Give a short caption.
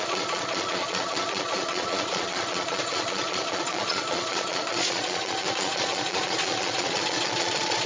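CNY E960 computerized embroidery machine stitching a design: the needle runs in a fast, even rhythm while the hoop moves, over a steady motor whine that changes pitch a few times.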